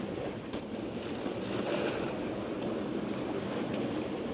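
Steady rush of sea water and waves along the hull of a sailing yacht under way, with wind buffeting the microphone.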